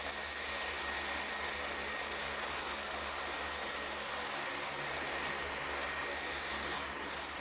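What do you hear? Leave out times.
BK117 C-2 helicopter running with its rotor turning: a steady high turbine whine from its twin turboshaft engines over the low beat of the main rotor.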